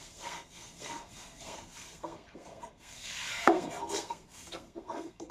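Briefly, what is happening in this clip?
Manual work: irregular scraping and rubbing strokes, a few longer rasping strokes, and scattered sharp knocks.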